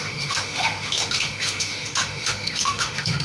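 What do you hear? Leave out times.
A whisk beating a thin, uncooked milk, cornstarch and egg mixture in a stainless steel pot: quick liquid sloshing and splashing, with light ticks of the whisk against the pot.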